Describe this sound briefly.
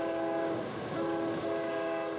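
A CSX freight locomotive sounds its air horn over the rumble of the approaching train.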